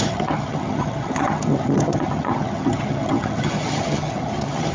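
Light clicks and taps of cable plugs being pushed into sockets on the back panel of a cavitation slimming machine, with the cables knocking about as they are handled; the clicks come in a cluster over the first three seconds or so, then thin out.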